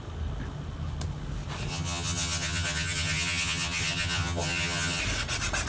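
Rapid back-and-forth scraping of an applicator pushing chalk paste through a silk-screen transfer onto a small wooden tag. The strokes start about one and a half seconds in and come about five a second.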